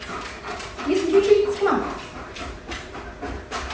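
Dog panting in quick breaths, with a drawn-out whine about a second in that slides down in pitch near the two-second mark.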